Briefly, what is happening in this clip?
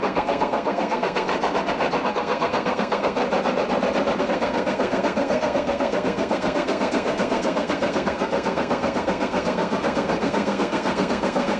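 Two-cylinder steam locomotive working hard under full steam, its rapid exhaust beats loud and rhythmic as it approaches and grows louder.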